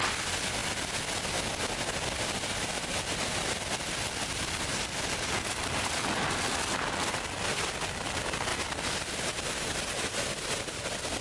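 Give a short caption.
Loud, steady rushing of wind over a wing-mounted camera, mixed with the crackling drone of a small Avid homebuilt aircraft's engine and propeller in cruise flight.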